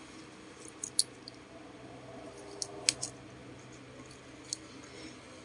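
Light metallic clicks of a steel watch bracelet being handled and set down, a few scattered clicks in the first half, over a faint low hum.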